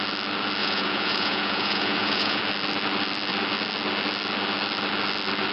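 Electric arc welding: a steady hiss from the arc, with a steady low hum under it.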